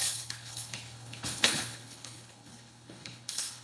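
Wire cutters snipping thin wires inside a steel toaster frame: a few sharp snips and metal clinks and scrapes, the loudest snap about one and a half seconds in.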